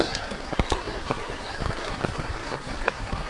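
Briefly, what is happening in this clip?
Heavy rain falling steadily, with many sharp drop impacts ticking close by.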